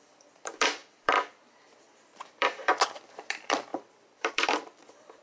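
Makeup bag and cosmetics handled close to the microphone: a string of about ten sharp, irregular clacks and knocks with light rustling between them.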